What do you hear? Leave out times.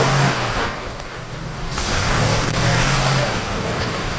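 1972 Ford C600 cabover truck's big-block Ford FE V8 driving the truck along. Its pitch rises and falls a few times as the throttle is worked.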